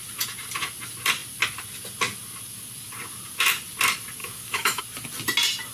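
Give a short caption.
Irregular sharp metallic clinks and taps of a wrench against a steel nut, bolt and the car's subframe as the nut is held and the bolt worked in, some coming in quick clusters.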